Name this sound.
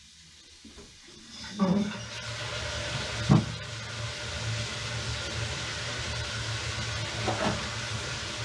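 drain snake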